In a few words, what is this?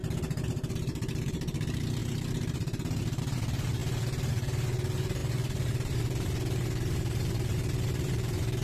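boat engine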